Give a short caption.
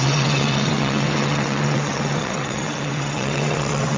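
A steady low engine drone, a running motor holding an even pitch, over a wash of outdoor street noise.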